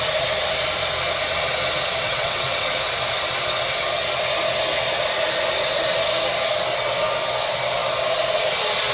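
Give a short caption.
Handheld hair dryer running steadily as it blow-dries a person's hair: a loud, even rush of blown air without a break.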